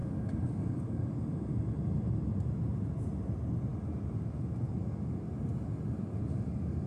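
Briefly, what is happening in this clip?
Steady cabin noise inside an Airbus A220 airliner on approach: the drone of its Pratt & Whitney geared turbofan engines and the rush of airflow, mostly low-pitched, with a faint steady whine above it.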